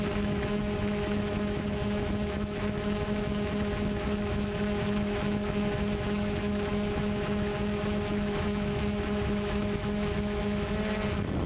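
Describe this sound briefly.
Multirotor drone's electric motors and propellers whining steadily at one pitch.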